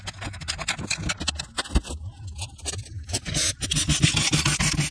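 Hand ratchet clicking and scraping as 10 mm bolts are turned out of an EV power inverter's metal housing: a fast, uneven run of sharp clicks that thins out briefly in the middle.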